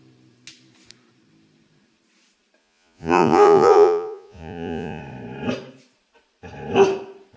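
A dog growling and barking. There is a burst of loud barking about two and a half seconds in and a single bark about six and a half seconds in, with long growls between them.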